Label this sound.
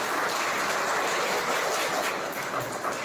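applause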